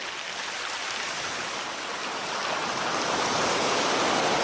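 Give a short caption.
Sea surf washing onto a shore.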